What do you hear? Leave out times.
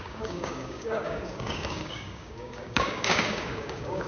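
Badminton rally: rackets hitting a shuttlecock in a string of sharp cracks.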